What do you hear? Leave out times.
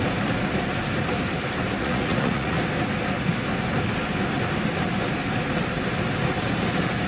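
Steady rain, an unbroken even hiss, with a faint steady hum beneath it.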